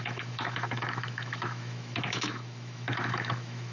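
Typing on a computer keyboard: quick runs of keystrokes, with a short pause a little after halfway. A steady low hum runs underneath.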